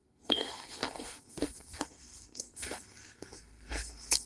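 A person chewing a mouthful of taco and nachos close to the microphone: a run of short, irregular mouth clicks and smacks.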